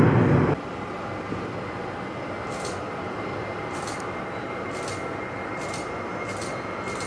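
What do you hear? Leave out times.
Jet aircraft engine noise.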